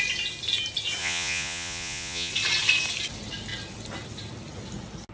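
Hot oil sizzling and crackling on minced garlic and chili flakes just after it is poured over them; the sizzle is loudest for about three seconds, then dies down.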